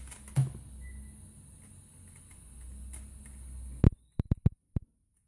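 Angstrom Valk 3 Elite M speedcube turned very fast during a solve: a dense, rapid clatter of plastic layer turns. About three and a half seconds in comes a single sharp knock, followed by a few lighter separate clicks.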